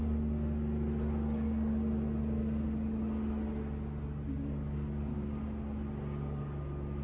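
A steady low drone made of several held tones, some of which drop out and come back every few seconds.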